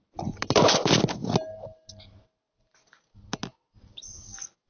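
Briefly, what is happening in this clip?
Handling noise while folded paper and craft things are moved about: scattered light clicks and rustles.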